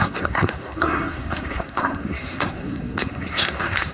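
Footsteps on wood-chip mulch: quiet, scattered light crunches and clicks, with a faint voice briefly in the background about a second in.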